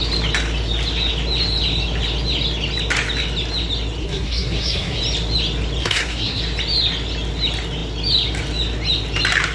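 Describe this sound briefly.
A crowd of newly hatched chicks peeping continuously in high, rapid chirps, with occasional sharp clicks and rustles as a hand moves among them and the broken eggshells in the wire tray, over a steady low hum.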